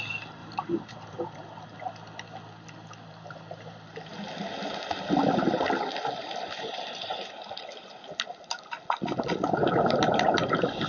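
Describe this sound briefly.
Underwater sound of a reef dive: a steady wash of water with bubbling and many scattered short clicks.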